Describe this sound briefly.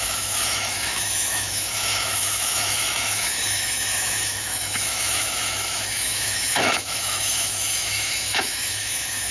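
Oxy-fuel gas torch flame hissing steadily as it heats a seized truck wheel nut, with several sharp snaps along the way.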